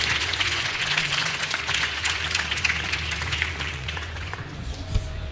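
Audience applauding, the clapping fading away over a few seconds.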